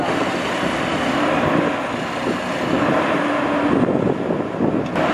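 Cat 320C excavator running steadily, its engine and hydraulics giving a continuous noisy drone.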